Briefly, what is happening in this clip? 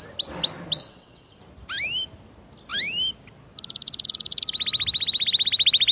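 Male domestic canary singing.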